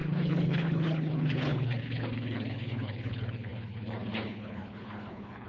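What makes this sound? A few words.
propeller aircraft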